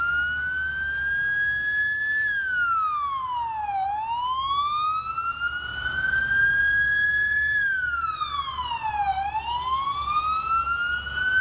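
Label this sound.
fire truck siren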